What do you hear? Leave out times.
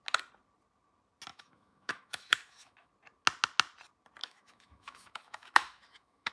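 Plastic toy packaging being handled, crinkled and torn open by hand.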